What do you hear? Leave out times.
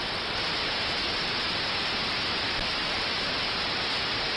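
Loud, even static hiss that does not change at all.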